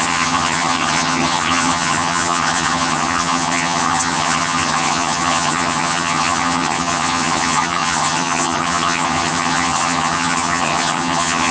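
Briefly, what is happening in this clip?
Stream water rushing over rocks in a steady, unbroken flow.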